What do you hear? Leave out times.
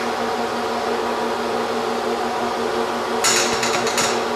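Aluminum sheet being bent in a hand-operated sheet-metal brake: a handful of sharp metallic clanks.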